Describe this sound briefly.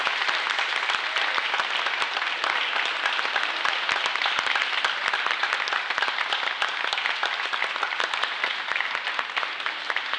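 Audience clapping in a large hall.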